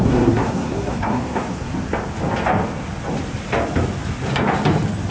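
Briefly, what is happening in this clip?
Fire hose jet spraying water onto a large fire of burning debris: a steady hiss and rush of water with many sharp crackles and snaps from the blaze.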